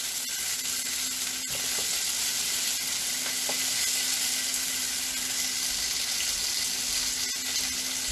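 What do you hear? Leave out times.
Marinated Brussels sprout halves searing in a hot skillet: a steady frying sizzle.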